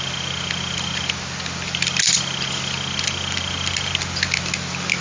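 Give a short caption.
Small screwdriver turning a clamp screw into the metal deck of a 30mm rebuildable dripping atomizer: faint metallic clicks and scrapes.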